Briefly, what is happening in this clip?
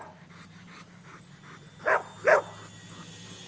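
Dog barking.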